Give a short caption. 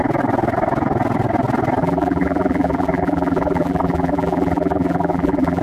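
Steady riding noise from a camera carried on a moving bicycle: wind on the microphone and rolling rumble and rattle from the trail.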